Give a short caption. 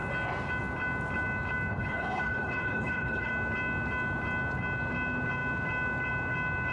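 Railroad crossing warning bells ringing steadily over a continuous background rumble as a Sounder commuter train approaches.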